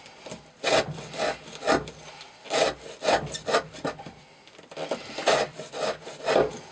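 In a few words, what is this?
knife whittling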